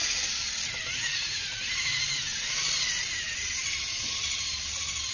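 Small battery-powered handheld whisk whirring steadily as it beats a mango-and-cream mixture in a glass bowl, a continuous high hissing whir.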